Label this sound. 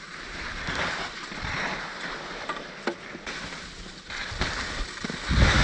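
skis on snow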